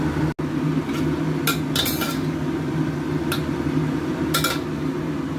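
A metal spoon clinks a handful of times against a steel wok and a ceramic serving bowl as stir-fried Chinese broccoli is dished up, over a steady low hum.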